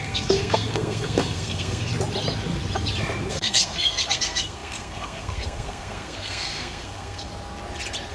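Small birds chirping, short high calls scattered throughout and busiest around three to four seconds in, over a low steady outdoor rumble.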